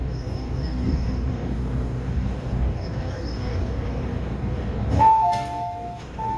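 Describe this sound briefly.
MTR M-Train rolling to a stop at a station platform, its low running rumble fading as it slows.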